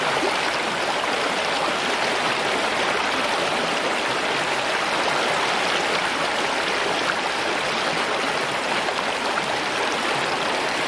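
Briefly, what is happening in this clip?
Shallow rocky stream rushing and splashing over stones.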